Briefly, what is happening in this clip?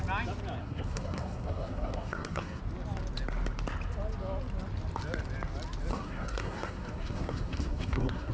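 Pickleball paddles striking the plastic ball in doubles rallies: sharp pops scattered throughout, some close and some from neighbouring courts, with players' voices in the background.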